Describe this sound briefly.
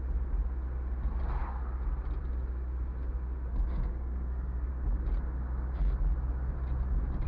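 Car driving along a town street, heard from inside the cabin: a steady low rumble of engine and road noise.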